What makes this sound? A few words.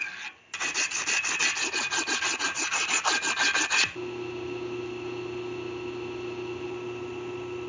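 hand tool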